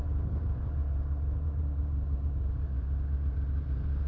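An 850 two-stroke mountain snowmobile engine running at a steady pitch, a loud, even low drone with no revving.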